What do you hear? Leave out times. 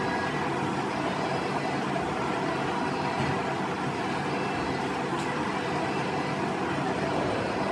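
Metal shaping machine running, its cutting tool working the tooth gaps of a large steel gear.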